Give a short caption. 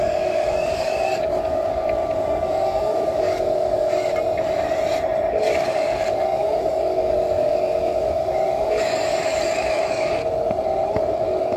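Electric motors and gearboxes of radio-controlled construction models whining steadily at one high pitch.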